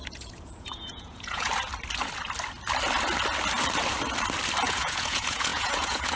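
Water pouring and splashing off the mesh of a fishing keepnet as it is lifted out of the canal. It starts about one and a half seconds in and becomes a steady, louder rush of draining water about two and a half seconds in.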